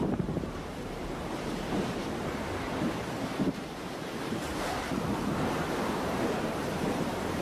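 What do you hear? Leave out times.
Typhoon winds and driving rain battering roofs and trees, a continuous loud rush that swells and eases in gusts, with the wind buffeting the microphone.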